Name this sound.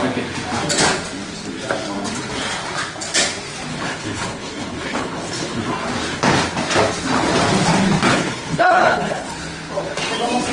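punches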